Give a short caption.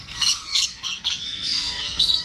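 Many birds squawking and chirping together, with short calls overlapping continuously and no let-up.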